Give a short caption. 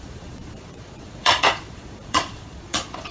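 Metal spoon stirring slime in a plastic bowl, knocking and scraping against the bowl in irregular clicks and taps. The slime is thickening as contact lens solution is mixed in.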